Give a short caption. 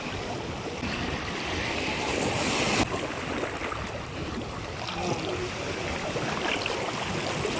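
Small ocean waves washing in among shoreline rocks.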